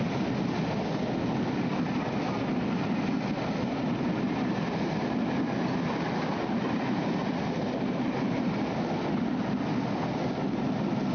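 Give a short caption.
Coaches of a steam-hauled passenger train, behind LMS locomotive 6233 Duchess of Sutherland, roll past close by, their wheels clacking over the rail joints in a steady rhythm.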